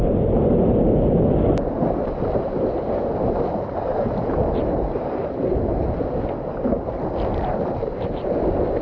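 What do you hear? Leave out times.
Surf and wind rushing against a GoPro in its waterproof housing: a steady, muffled roar of moving water.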